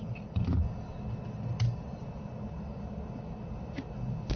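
A plastic Speed Stacks timer set down on a desk with a knock about a second in, then a lighter knock. A couple of sharp plastic clicks near the end come from pressing the pins of a clock puzzle.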